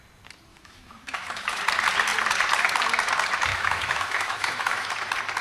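An audience clapping, starting a little under one and a half seconds in and going on steadily for several seconds.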